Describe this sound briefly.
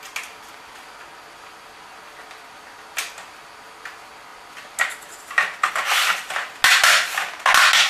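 Plastic clips of a Samsung LCD monitor's front bezel snapping into place as the bezel is pressed back onto the panel.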